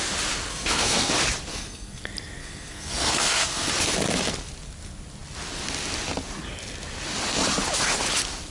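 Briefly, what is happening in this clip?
Snow crunching and winter clothing rustling in about four short bursts as an ice angler shifts and kneels beside his ice hole.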